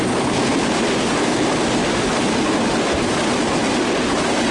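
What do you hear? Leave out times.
Diesel locomotive air horn sounding a long blast.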